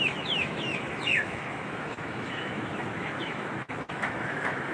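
Steady rain falling, with a bird calling a quick run of short notes, each falling in pitch, about three a second, ending a little over a second in with a longer, lower note.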